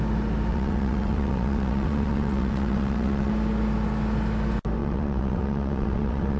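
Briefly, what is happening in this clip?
Hepco HLB95B backhoe loader's diesel engine running steadily under working load as the backhoe arm digs, its note shifting slightly a few times.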